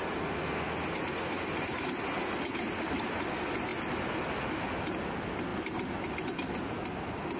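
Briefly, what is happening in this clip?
SISU GTP 4x4 protected truck driving on gravel: its engine running under load, mixed with a steady rush of wind and tyre noise.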